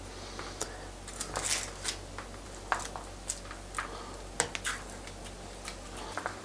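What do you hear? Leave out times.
Knife cutting through crisp, syrup-soaked baklava in a metal baking tray: scattered crackles of the flaky pastry and light scrapes and clicks of metal against the tray, over a faint steady low hum.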